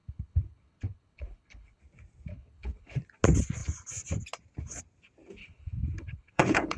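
Scattered knocks and thumps from someone walking about and handling a phone, with a door being opened: a louder stretch of noise about three and a half seconds in and a quick run of knocks near the end.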